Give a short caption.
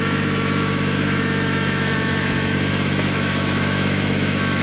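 Compact tractor engine running steadily under load while towing a wheeled chicken coop across grass.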